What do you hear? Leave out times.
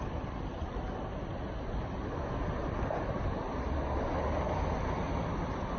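Road traffic: cars and buses passing on a city street, a steady rumble.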